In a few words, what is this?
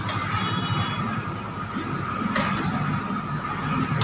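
keyboard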